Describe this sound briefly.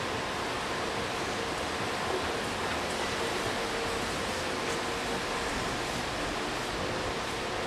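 Steady hiss and low hum of air conditioning in a large indoor hall, with a faint steady tone running through it.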